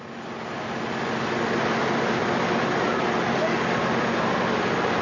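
Steady rushing wash of water and wind aboard a sternwheel steamboat, rising in over the first second or two.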